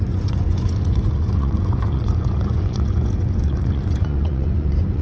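Hot water running from the tap of a stainless-steel water urn into a paper cup, over a steady low machine hum that is the loudest sound throughout.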